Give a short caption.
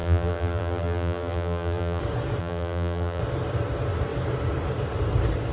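Opel Rocks-e electric microcar driving, heard from inside its cabin: steady low road and tyre noise.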